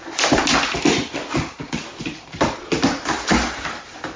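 A dog's paws stepping and scuffing inside a cardboard box: irregular taps, knocks and scrapes of claws and pads on the cardboard, thinning out near the end.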